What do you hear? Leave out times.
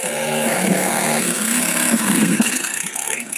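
Small engine of a child's mini dirt bike running as it is ridden, a buzzing drone whose revs dip and pick up again a few times.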